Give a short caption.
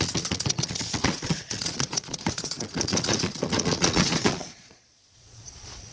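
Plastic Suchomimus action figure's bite feature worked repeatedly by its button: a fast run of plastic clicks and clacks as the head swings and the jaw snaps shut.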